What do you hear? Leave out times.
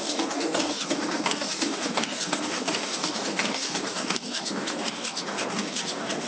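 Bouillon-cube carton packing machine running: a fast, steady clatter of clicks over a constant low hum.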